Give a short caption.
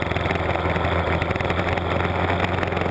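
A Honda CRF450R dirt bike's single-cylinder four-stroke engine runs while riding.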